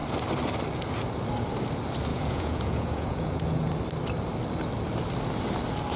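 Hand-forged iron snips clicking three times in quick succession as the blades are worked open and shut, over faint rustling of a canvas tool roll being handled.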